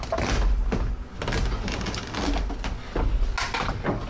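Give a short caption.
Bench seat being lifted and tipped upright inside a 1977 Chevy C10 pickup cab: an irregular run of knocks, clunks and scrapes.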